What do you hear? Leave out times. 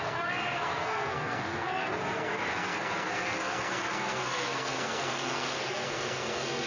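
A pack of dirt-track modified race cars at racing speed. Their V8 engines rev up and down in overlapping waves as the cars pass through the turns and down the straights.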